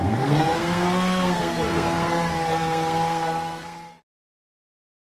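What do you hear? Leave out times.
Case skid steer's engine revving up.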